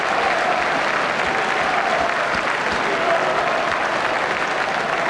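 Rugby stadium crowd applauding steadily after a try is scored.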